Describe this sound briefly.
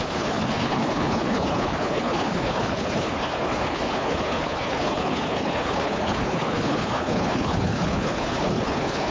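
Heavy storm surf breaking over and around a small fishing boat: a steady rush of churning, crashing water that keeps up without a pause.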